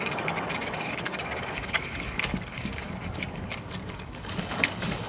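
Skateboard wheels rolling on stone paving: a steady rolling noise with a few sharp clicks.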